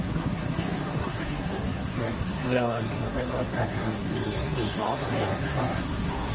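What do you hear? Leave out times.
Outdoor street noise: a steady low rumble of motorbike and road traffic on a wet street, with people talking in the background.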